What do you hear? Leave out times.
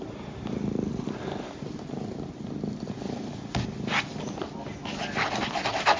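Domestic cat purring close to the microphone.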